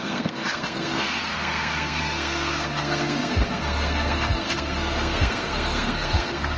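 Vacuum cleaner running steadily, its hose and crevice nozzle sucking dirt and debris out of old car floor carpet.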